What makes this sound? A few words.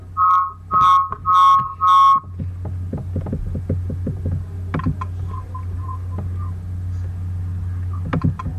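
beep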